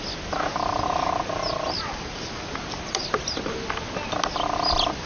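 Frogs croaking in faint pulsing bursts about a second long, with small high bird chirps between them. Two sharp clicks come in the second half.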